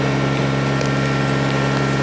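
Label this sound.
tractor engine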